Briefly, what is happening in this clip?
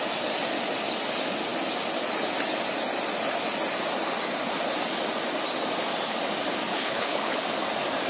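Steady rushing splash of a lake fountain aerator throwing water up.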